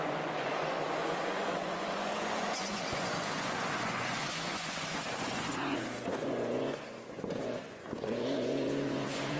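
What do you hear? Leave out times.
Rally cars at full throttle on a gravel stage. The engines rev hard and drop back at gear changes, and gravel and tyres hiss and crunch beneath them. Several rise-and-fall passes follow one another as the cars come past.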